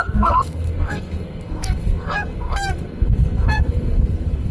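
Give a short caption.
Canada geese honking in flight.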